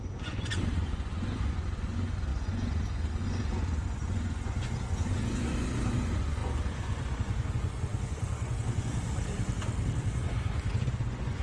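Zongshen RX1 motorcycle engine running at low speed and idling, a steady low rumble.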